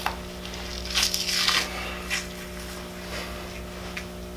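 Fat being peeled by hand off the muscle of a skinned whitetail deer carcass: soft, wet tearing and squishing, strongest for about half a second a little over a second in, over a steady low hum.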